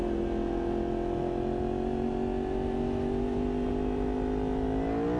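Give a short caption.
2018 Yamaha R1's crossplane inline-four engine under way, its pitch climbing and dropping repeatedly as it pulls through the gears and backs off.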